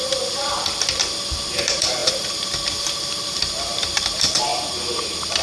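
Typing on a computer keyboard: irregular key clicks, some in quick runs, the loudest about four seconds in.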